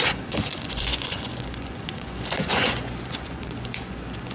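A hand pressing and poking into a tub of thick, bubbly slime, giving a few brief, faint crackling squishes, the loudest a little past halfway.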